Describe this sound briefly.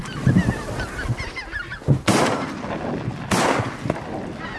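Geese honking.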